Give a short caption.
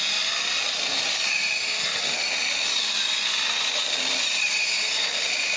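Small battery-powered hobby motor and gearbox of a 3D-printed walking robot whirring steadily with a thin high whine, driving its lifting-foot walk and rocking body.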